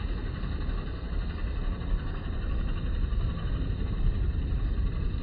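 Steady low rumble of outdoor background noise, with no bird call and no distinct events.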